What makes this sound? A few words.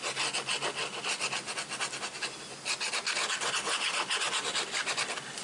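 glue bottle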